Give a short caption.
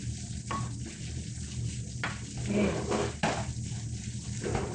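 Fried rice sizzling in a frying pan while a ladle stirs and scrapes through it, with short scraping and tapping strokes of the ladle against the pan over a steady hiss.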